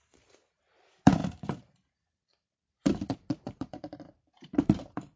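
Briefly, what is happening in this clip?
Silicone pop-it fidget toys being dropped and tossed into a clear plastic storage bin: four bursts of thunks and clatter with short quiet gaps between.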